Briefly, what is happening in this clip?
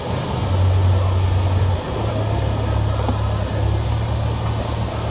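Vehicle noise heard from inside a car's cabin: a steady low rumble with a hiss over it.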